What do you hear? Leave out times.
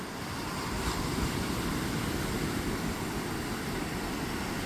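Ocean surf breaking and washing up a sandy beach, with wind rumbling on the microphone.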